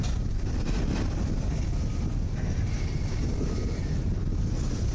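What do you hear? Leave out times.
Freight train cars rolling past close by: a steady, heavy rumble of steel wheels on the rails, with a few sharp clacks as wheelsets cross a rail joint.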